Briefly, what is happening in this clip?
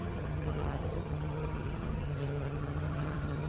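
Tractor engine running under way.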